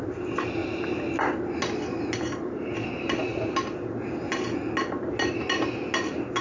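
Plastic serving spoon scraping and tapping against a plate and a metal basin as diced cheese is pushed off into the salad: faint scattered clinks, with one louder knock about one and a half seconds in.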